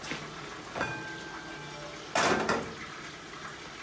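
Kitchen clatter while the pot of boiled macaroni is readied to be drained: a light clink with a brief metallic ring about a second in, then one loud knock a little past halfway.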